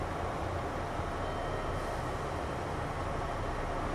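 Kintetsu 6200 series electric commuter train running, heard from inside the car: a steady rumble of wheels on rail and car-body noise.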